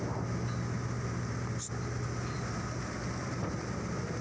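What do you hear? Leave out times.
Steady low drone of heavy ship and deck-crane machinery, with a deep constant hum.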